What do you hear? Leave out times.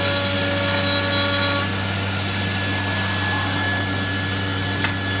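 CNC router spindle cutting through a wooden sheet with a steady whine of several tones over a constant low hum.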